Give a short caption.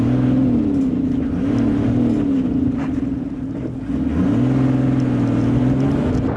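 Safari vehicle's engine driven hard along a dirt track.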